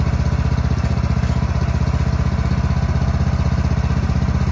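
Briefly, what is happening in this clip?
An engine running steadily, with a couple of light clicks.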